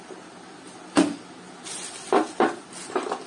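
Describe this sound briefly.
A plastic detachable cookware handle clicking and knocking as it is handled and its locking catch is pressed: about eight sharp clicks, spread out.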